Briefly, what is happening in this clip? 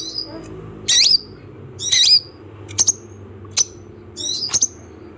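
Van Hasselt's sunbird (kolibri ninja) calls.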